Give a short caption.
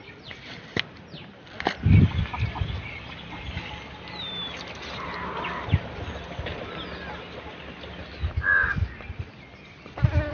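Insects buzzing, with a few sharp knocks and rustles scattered through.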